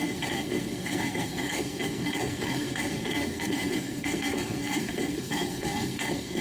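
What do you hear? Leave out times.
Model steam engines running on live steam.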